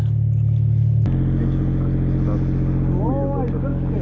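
Steady low drone of an engine running throughout, its tone shifting abruptly about a second in. A voice is faintly heard near the end.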